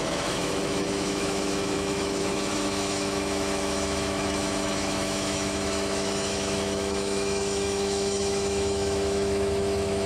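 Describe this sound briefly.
Truck engine running steadily to power the Palfinger PK32080 articulating crane's hydraulics, with a steady whine of several tones; the tones shift slightly a couple of times as the crane works.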